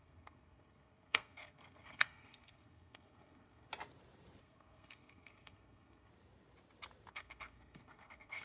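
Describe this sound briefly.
Small clear hard-plastic trading-card case being handled and opened: scattered short, sharp plastic clicks and taps.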